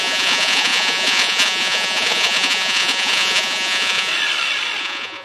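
Mitochiba CH100 electric chopper blending guava juice: a steady motor whir with the liquid churning, winding down as it is switched off near the end.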